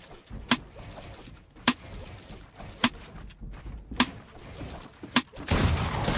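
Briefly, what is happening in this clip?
Sparse intro of a rap beat.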